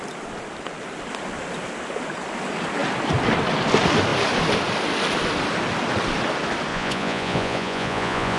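Small waves washing and breaking over a rocky shore, with wind on the microphone; the rush grows louder about three seconds in.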